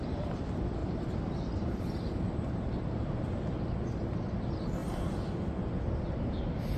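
Steady low outdoor rumble with a few faint, short bird chirps, mostly in the second half.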